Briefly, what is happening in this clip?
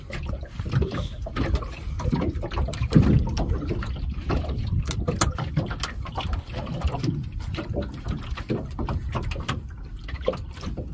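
Scattered clicks and knocks of fishing line and catch being handled aboard a small open boat, over a steady low rumble of wind and water.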